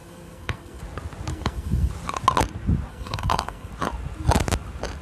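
Hard, brittle stone stick bitten and crunched right at the microphone, in a string of sharp cracks. The loudest come about two and a half seconds in, then a pair near the end.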